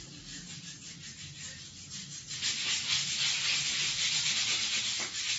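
A hand rubbing and scratching a bare, hairy belly in rapid rasping strokes. It is faint at first and grows louder about two seconds in.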